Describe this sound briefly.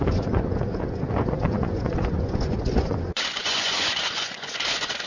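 Wind and road noise on a bicycle-mounted camera's microphone while riding.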